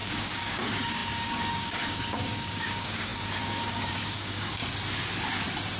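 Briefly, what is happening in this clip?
Automatic odd-form component insertion machine running.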